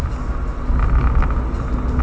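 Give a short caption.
A car driving along a road: steady low rumble of engine and tyres, swelling slightly now and then.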